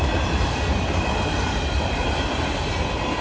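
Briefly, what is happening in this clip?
CP Rail freight train of covered hopper cars rolling past: a steady noise of steel wheels on the rails.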